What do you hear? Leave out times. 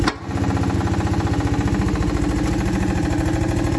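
Hydraulic pump of a catalytic-converter pipe cutter running steadily with a fine, even pulsing as the cutter's cylinder extends and lifts the blade toward the exhaust pipe.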